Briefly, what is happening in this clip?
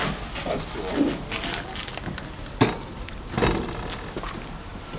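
Outdoor market background: indistinct voices, footsteps on gravel, and scattered clicks and knocks from handling things.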